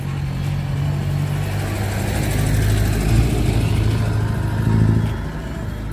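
Small canopied light truck driving past close by and pulling away, its engine running louder as it passes about three to five seconds in, then fading as it moves off.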